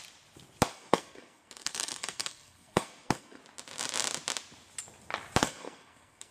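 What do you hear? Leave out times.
Aerial fireworks bursting overhead.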